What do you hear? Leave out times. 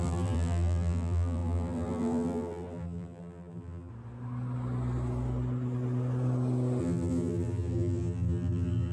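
Road traffic driving past, several vehicles one after another.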